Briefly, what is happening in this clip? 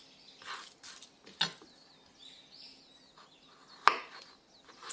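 Dry, papery garlic skins crinkling and tearing as cloves are pulled from the bulb and peeled by hand. Later, a kitchen knife taps and scrapes against a wooden cutting board in quick irregular clicks as the cloves are trimmed and peeled.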